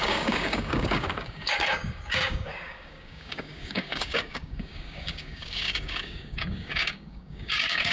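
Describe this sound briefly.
A heavy steel floor jack is hauled out of its cardboard box, with the cardboard scraping and rustling.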